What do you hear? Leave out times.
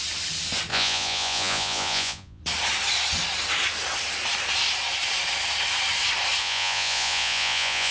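Compressed-air blow gun blasting dust out of an angle grinder's housing.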